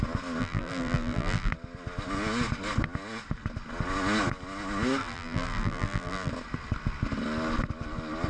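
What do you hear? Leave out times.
GasGas EC 300 two-stroke enduro motorcycle engine revving up and down as it rides over rough, rocky ground, with frequent knocks and clatter from the bike.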